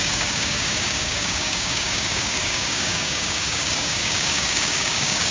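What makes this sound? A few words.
fountain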